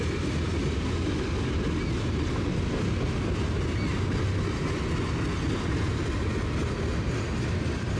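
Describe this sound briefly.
Freight cars of a mixed manifest train rolling past close by: a steady, loud rumble and clatter of steel wheels on the rails.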